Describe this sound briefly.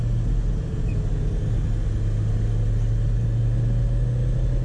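Chevrolet Chevette 1.6 four-cylinder engine pulling under load, heard from inside the cabin, its note climbing slowly.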